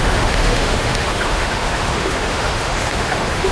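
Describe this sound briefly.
Steady flowing and trickling water, like a fountain pouring into a bath pool, with scattered small drips and splashes.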